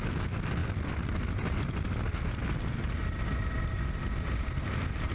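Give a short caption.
Bell 206B3 JetRanger helicopter in cruise flight, heard from inside the cabin: a steady, loud low rumble of the main rotor and turbine.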